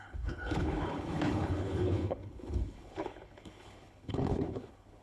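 Handling noise on a tabletop: things shuffled and moved about, with a couple of sharp clicks, and a short louder rustle near the end.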